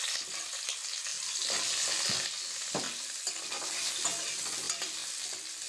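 Potato chunks sizzling in hot oil in a metal kadai, fried only until they colour, with a steel spoon stirring them and scraping and knocking against the pan a few times.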